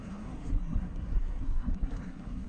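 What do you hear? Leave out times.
Small waves lapping and splashing against shoreline rocks over a steady low rumble of boat engines on the water.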